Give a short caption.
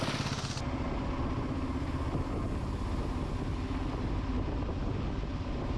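Kawasaki KLR650 single-cylinder adventure motorcycle riding past on a gravel road.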